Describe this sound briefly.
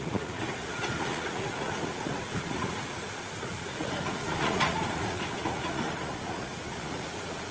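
Komatsu hydraulic excavator's diesel engine running with a steady low rumble as the machine works in the shallow surf, with a few short knocks along the way.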